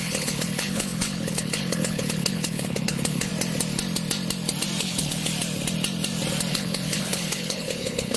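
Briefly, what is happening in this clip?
Large Stihl two-stroke chainsaw running steadily, its engine note holding at an even pitch without revving up or down.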